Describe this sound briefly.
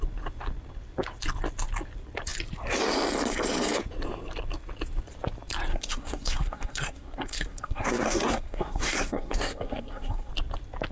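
Close-miked biting and chewing of grilled sausage and chicken off skewers: crunching, with many sharp wet mouth clicks.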